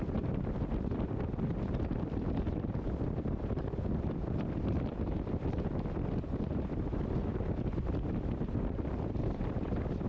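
Wind buffeting the microphone on a boat, a steady low rumble with no break.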